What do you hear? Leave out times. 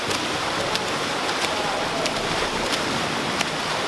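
Several swimmers splashing through fast freestyle: a steady wash of churning water from arm strokes and kicks, with frequent sharp slaps of hands hitting the surface.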